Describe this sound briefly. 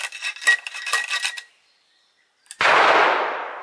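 A run of small metallic clicks and clatter.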